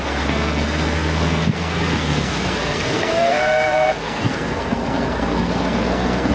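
Chime steam whistle of the NGG16 Garratt locomotive NG.87 blown once for about a second, several notes together with a slight upward slide at the start, over a steady rushing noise of wind and a moving car.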